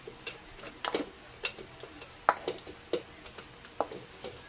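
A cooking utensil clicking and tapping against a pan and a plastic blender jar as sautéed chilies, tomatoes, onions and garlic are scooped across: scattered light clicks at an uneven pace, the sharpest about two and a half seconds in.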